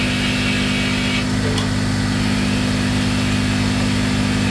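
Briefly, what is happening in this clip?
Omniturn gang-tool CNC lathe running a cut, with a steady spindle hum and flood coolant splashing over the spinning part.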